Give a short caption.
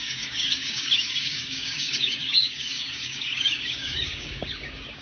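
Crested budgerigar warbling: a continuous, fast chatter of chirps, clicks and squeaks without a break.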